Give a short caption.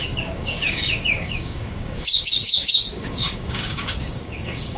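Bird chirping in repeated short bursts of rapid, high trills.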